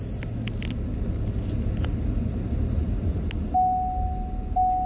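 Low rumble of a car driving slowly, heard from inside the cabin, with a few faint ticks. From nearly four seconds in, a vehicle warning chime starts, one ding about every second.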